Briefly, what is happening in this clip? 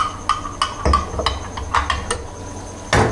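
Spoon stirring curry in a cooking pot: a run of light clicks and knocks against the pot.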